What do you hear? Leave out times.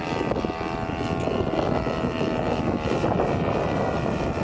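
Radio-controlled Piper L-4 Grasshopper scale model's DLE 30 single-cylinder two-stroke gasoline engine and propeller droning in flight.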